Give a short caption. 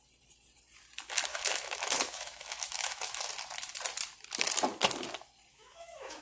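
Plastic food bag crinkling and crackling as it is handled and shaken over a plate, coming on and off in spells.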